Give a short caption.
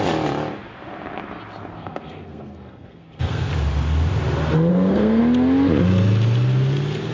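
Performance cars accelerating hard one after another.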